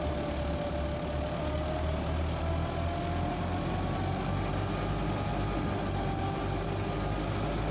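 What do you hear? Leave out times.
Massey Ferguson 385 tractor's four-cylinder diesel engine running steadily under load, driving a wheat thresher through its PTO shaft.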